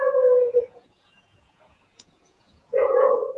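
A cat meowing twice: a drawn-out meow of about a second, then a shorter one about two and a half seconds in.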